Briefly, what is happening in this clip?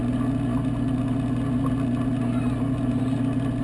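Steady low hum of saltwater aquarium pumps, picked up underwater by a camera inside the tank.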